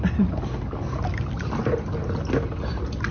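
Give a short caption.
Dog swimming in a swimming pool, water sloshing and splashing as it paddles.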